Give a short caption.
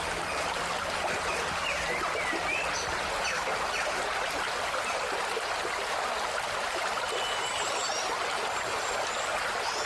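Steady sound of running water, like a stream, with scattered short high chirps over it.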